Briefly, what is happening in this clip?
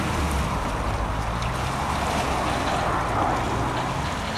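Suzuki Samurai's engine revving hard under load as the off-roader climbs through mud and scrub, its pitch rising and falling as the throttle changes.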